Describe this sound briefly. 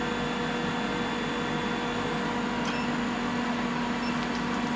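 Forge Force induction heater running with a steady hum while its flexible coil extension heats a steel skewer.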